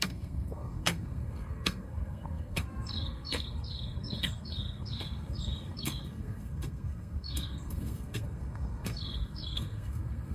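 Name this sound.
knocking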